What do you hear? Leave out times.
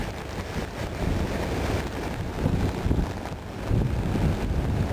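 Gusty wind buffeting the microphone over a steady hiss of rain, rising and falling in strength.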